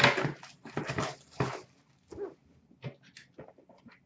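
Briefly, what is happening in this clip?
Hands opening a box of hockey trading cards: cardboard and paper packaging scraping and rustling in short irregular bursts.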